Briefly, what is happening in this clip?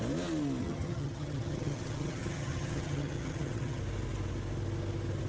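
KTM 200 Duke's single-cylinder four-stroke engine idling steadily.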